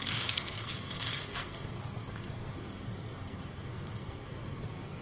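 A folded paper sign rustles briefly as it is set down on a plywood board, starting with a click. After that there is only a faint steady low hum with a few small ticks.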